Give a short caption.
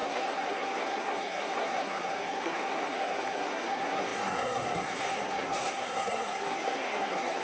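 Gear hobbing machine cutting teeth in MC cast-nylon gear blanks: steady machine running with a constant mid-pitched hum over the noise of the cut.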